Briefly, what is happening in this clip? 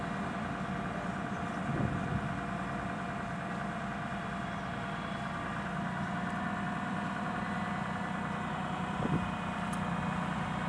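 LAV-25 light armored vehicle's Detroit Diesel 6V53T two-stroke diesel engine running steadily as the vehicle drives into the water and swims away, with a few faint knocks.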